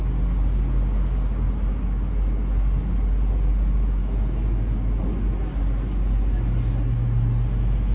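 Steady low background rumble and hum, with faint rustling of viscose fabric as it is smoothed flat by hand on a cutting table.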